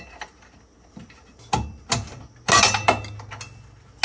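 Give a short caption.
Small metal hardware, a bolt and washer, clicking and knocking against the car's underside as it is fitted by hand: scattered sharp clicks.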